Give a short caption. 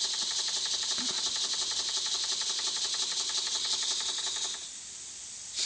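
Small brass twin-cylinder double-acting oscillating engine running on compressed air, with a steady hiss of exhausting air.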